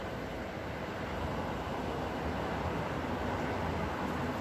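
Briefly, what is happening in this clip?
Steady rumble of road traffic passing on the street.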